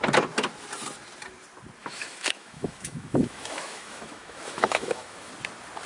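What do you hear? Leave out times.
A car's electric window motors running as the windows are lowered, each run starting with a click.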